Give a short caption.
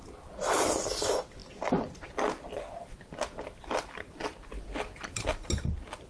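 Close-miked eating sounds: kimchi and dumplings being chewed, with crunching and many small mouth clicks.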